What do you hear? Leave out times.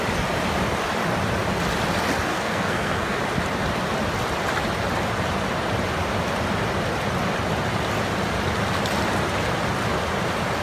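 A fast, turbulent river rushing over rapids: a steady, even wash of whitewater.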